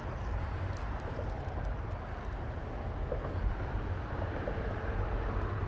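Steady low rumble of traffic on highway overpasses overhead.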